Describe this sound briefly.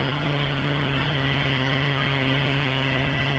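A steady low engine hum, one unchanging tone with another above it, over a background wash of voices and outdoor noise.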